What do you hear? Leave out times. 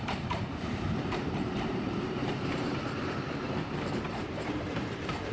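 Passenger train passing behind a GE ZCU-20 diesel-electric locomotive: steady rumble and clatter of coach wheels over the rail joints.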